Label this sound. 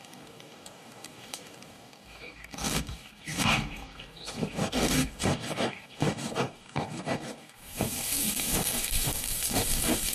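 knocks and hiss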